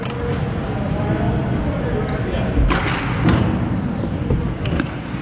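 Ice hockey on-ice sounds: skates scraping the ice and sticks knocking, over a steady rink noise. There is a louder scrape with a thud about two and a half seconds in and two sharp clicks near the end, with faint voices in the background.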